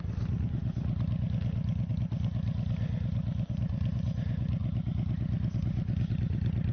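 Cruiser motorcycle engine running at low revs close to the microphone, a loud, even pulsing beat.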